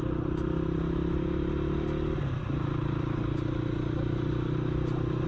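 Motorcycle engine running steadily while riding, with a short drop in the engine note about two seconds in before it picks up again.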